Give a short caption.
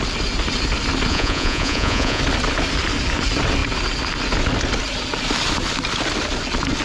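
Canyon Strive enduro mountain bike riding down a dirt forest trail: tyres rolling over dirt and dry leaves with the bike rattling.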